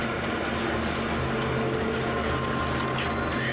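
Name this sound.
photocopier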